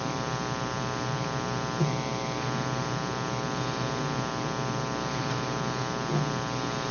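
Steady electrical mains hum and buzz, with two faint taps, one about two seconds in and one near the end.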